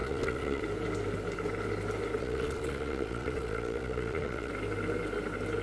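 Covered pot of bitter gourd curry simmering on a gas stove, a steady hiss and hum with no change.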